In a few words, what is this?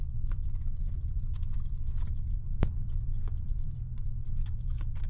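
computer keyboard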